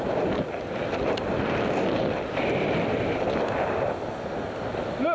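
Wind rushing over a cyclist's helmet-camera microphone while riding, mixed with road traffic noise from a car close by.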